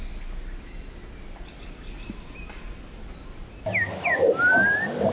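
Bird calls: a few short, sharp whistles sliding downward, with one rising whistle among them, beginning about three and a half seconds in. Before that only faint, steady outdoor background.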